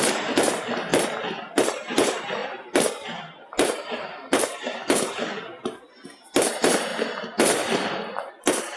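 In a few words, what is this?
fireworks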